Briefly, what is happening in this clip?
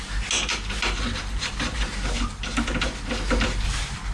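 Irregular metallic clicks and knocks of hand tools on a car's wheel and brake parts.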